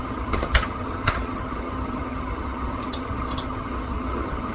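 A few scattered computer keyboard key presses and mouse clicks, over a faint steady hum.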